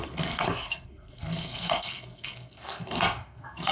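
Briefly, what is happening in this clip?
Knife cutting crisp raw vegetables, cabbage and cauliflower, on a wooden cutting board.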